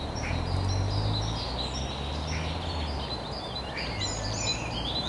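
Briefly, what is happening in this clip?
Woodland birdsong: several small birds singing at once, with quick runs of high, evenly repeated notes.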